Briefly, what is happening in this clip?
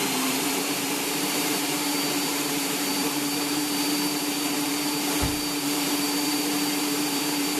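Electric stand mixer running steadily, its beater creaming butter and sugar in a stainless steel bowl, with a steady motor hum and a faint high whine.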